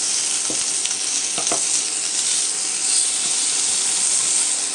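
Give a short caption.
Asparagus, carrots and mushrooms sizzling steadily in a stainless steel frying pan, with a few light knocks as a wooden spatula turns them.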